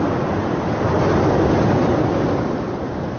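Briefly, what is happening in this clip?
Silence.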